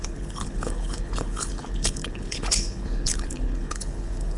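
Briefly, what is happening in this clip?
Close-miked chewing and biting of fried chicken wings coated in barbecue sauce: a steady run of small wet mouth clicks and crunches.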